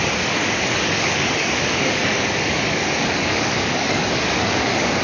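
Steady rushing hiss of surf breaking along a flat sandy beach, even and unbroken throughout.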